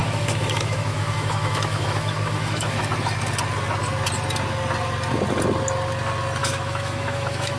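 Diesel engine of a heavy construction machine running steadily close by, with a fast, even low pulse. Light clicks and knocks sound over it, and a brief extra noise comes about five seconds in.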